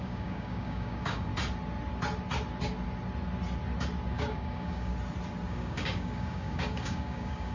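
Microwave oven running with a bag of microwave popcorn inside: a steady hum with scattered sharp pops. A steady beep starts just before the end.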